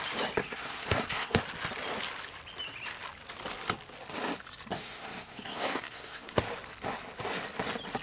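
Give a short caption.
Dry breadcrumbs rustling and crunching as hands toss and press raw chicken drumsticks into a steel tray of crumbs, with many short light taps throughout.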